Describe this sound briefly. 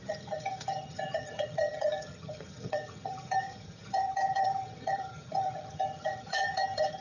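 Bells on a flock of Kangal sheep clinking irregularly as the animals move and feed.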